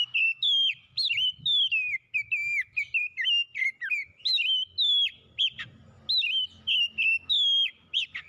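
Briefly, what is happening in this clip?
Male oriental magpie-robin (kacer) singing a rapid run of varied whistled notes, many sliding up or down.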